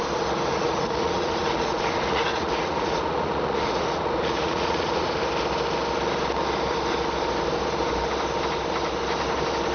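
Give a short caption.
Small electric motor running at a steady speed and pitch, with an abrasive rubbing noise over it, as of a rotary tool or sander working a surface.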